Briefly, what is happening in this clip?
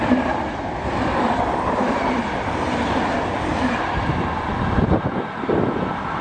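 Corail passenger coaches hauled by a CP series 5600 electric locomotive running past at speed.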